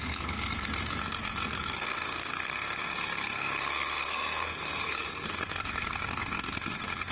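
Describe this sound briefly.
Top Fuel Harley drag bike's nitro-burning V-twin engine running at idle through its open pipes, loud and steady, heard from the rider's helmet.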